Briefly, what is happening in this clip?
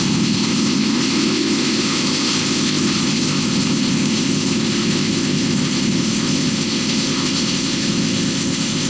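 Small engine on a homemade helicopter frame running steadily.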